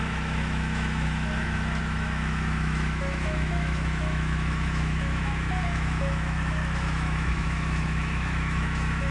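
Toyohama TH3500 generator's 8 hp engine running steadily at a constant speed.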